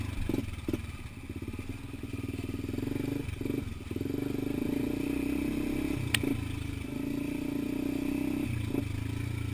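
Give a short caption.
Dirt bike engine running along a rough dirt trail.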